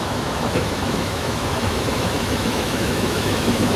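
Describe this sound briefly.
Narrow-gauge steam locomotive, Ffestiniog Railway No 4 Palmerston, running with its train and hissing steam, growing louder as it approaches, with occasional clicks of wheels over the rails.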